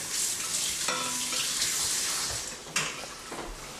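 Food sizzling in a hot frying pan, a steady hiss, with a sharp clink about three seconds in.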